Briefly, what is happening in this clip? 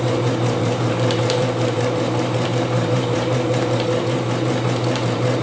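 Household electric sewing machine running continuously at a steady speed, free-motion quilting through layered fabric with a darning foot. It makes a steady hum that holds one even pitch.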